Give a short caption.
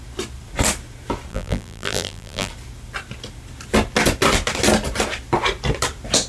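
Tarot cards being handled on a table.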